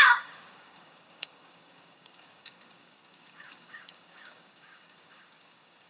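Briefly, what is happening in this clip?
Yellow-headed amazon parrot calling: two pairs of loud, harsh calls.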